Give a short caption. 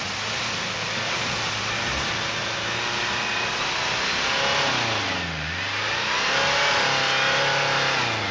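Jeep Cherokee's engine working under load as it pushes through deep mud. The revs hold steady.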